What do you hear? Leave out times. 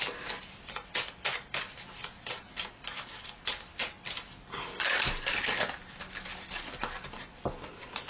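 A deck of oracle cards being shuffled by hand off camera: a run of quick, papery card clicks and slaps.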